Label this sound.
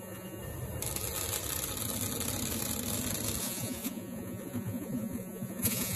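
welding arc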